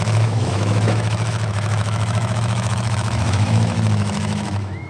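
Demolition derby cars' engines running in the arena, a steady low drone that rises and falls in pitch a few times as the cars rev.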